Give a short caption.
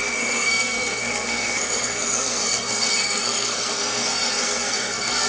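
Bandsaw running and cutting a circle from a wooden board as the board is turned on a pivot-pin jig: a steady motor hum under the blade's sawing noise.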